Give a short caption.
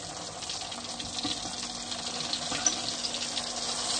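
Chapli kabab frying in hot oil in a cast-iron skillet: steady sizzling and bubbling, with a few sharp ticks.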